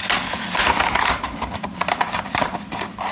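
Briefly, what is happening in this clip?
Old paper piano roll being handled and loaded into a pianola: the brittle paper leader rustles and crinkles as it is unrolled, with scattered knocks and clicks from the roll and spool fittings.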